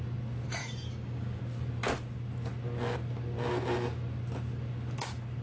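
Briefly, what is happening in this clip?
Electric stand mixer running with a steady low hum, mixing cold butter into a dry, crumbly flour mixture for graham cracker dough, with a few sharp clunks as the mixer head and bowl are handled.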